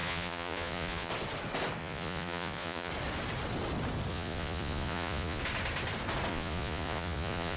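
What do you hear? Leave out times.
Loud, dense automatic gunfire laid over the opening titles as a battle soundtrack.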